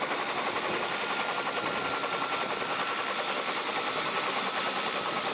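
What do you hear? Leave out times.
Bell 206 helicopter running on the ground with its main rotor turning: a steady rapid blade chop over turbine noise, with a high turbine whine that slowly falls in pitch.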